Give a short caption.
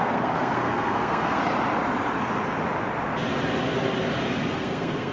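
Motor vehicle traffic.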